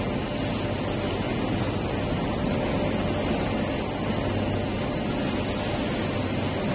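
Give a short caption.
Steady, loud drone of a 4500-ton fibre cement board pressing machine at work, with a deep hum underneath.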